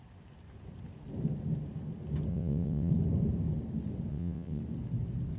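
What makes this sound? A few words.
thunderstorm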